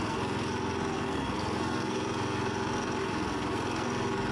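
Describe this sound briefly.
Predator 3500 inverter generator's 212cc single-cylinder engine running steadily at its lower eco-mode idle with no load.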